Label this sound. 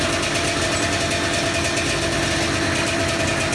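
snowmobile engine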